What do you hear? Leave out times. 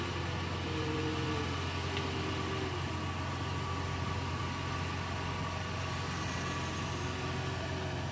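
Kubota DC-70 Plus combine harvester's diesel engine running steadily as the machine drives along on its tracks.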